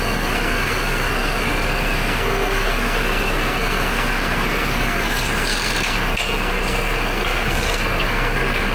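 Steady mechanical hum from a running machine, with a few light clicks a little past the middle.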